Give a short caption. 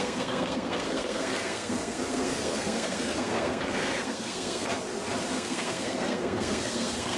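Steady steam hiss and running noise in the cab of Reader Railroad No. 2, a 2-6-0 steam locomotive under way.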